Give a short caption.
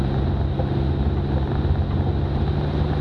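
Toyota BJ40's diesel engine running steadily on the move, with wind and road noise.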